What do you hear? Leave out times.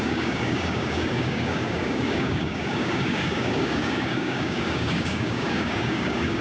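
Intermodal container freight train wagons rolling past at speed: a loud, steady rumble of steel wheels on the rails, with clicks over the rail joints and a faint high wheel squeal.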